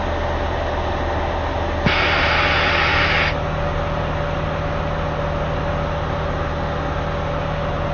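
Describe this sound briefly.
Steady drone of a light aircraft's engine and propeller heard inside the cockpit.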